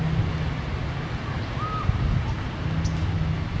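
Outdoor ambience dominated by a continuous low rumble of wind on the microphone, with a faint on-off low hum. About halfway through there is one short, faint high note.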